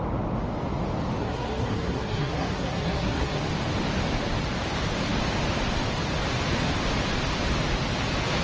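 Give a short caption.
Loud, steady rush of whitewater rapids pouring between boulders.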